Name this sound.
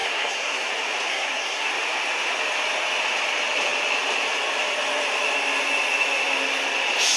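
train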